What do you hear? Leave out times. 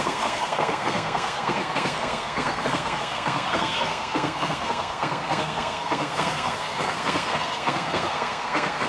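A JR Freight EF210 electric locomotive goes by close at speed.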